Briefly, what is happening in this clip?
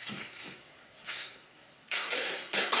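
Metal hand tools and engine parts clinking and knocking in irregular taps and clanks, in clusters: the supercharger bracket and its parts being worked loose by hand.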